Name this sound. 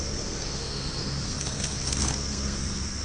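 insects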